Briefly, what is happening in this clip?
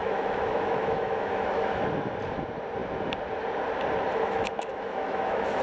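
Serbian Railways class 441 electric locomotive humming steadily as it slowly pulls a passenger train out of the station. The hum holds two steady tones over a rushing noise.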